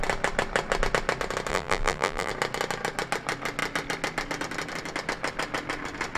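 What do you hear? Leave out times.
Kreidler two-stroke single-cylinder racing motorcycle engine running on its stand: a rapid, even stream of firing pulses whose level swells and eases a few times.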